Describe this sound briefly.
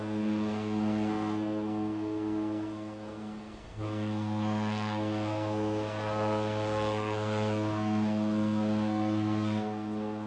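Cruise ship's horn sounding on leaving port.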